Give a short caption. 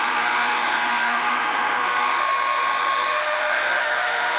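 Petrol backpack leaf blower running.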